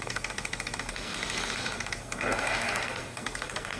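Rapid, even run of small plastic clicks, about a dozen a second, from a computer mouse scroll wheel being spun to move through a row of photos. A brief soft rush of noise comes about halfway through.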